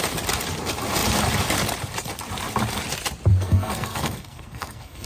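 Freshly picked tangerines and leaves tipped from a picking bucket into a plastic crate: a rustling tumble of fruit with dull knocks, the loudest thump about three and a half seconds in, dying away near the end.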